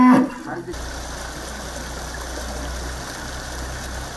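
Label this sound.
cow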